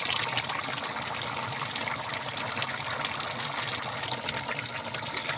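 Vegetable curry boiling in a kadhai over a wood fire: a steady bubbling hiss with many small sharp pops.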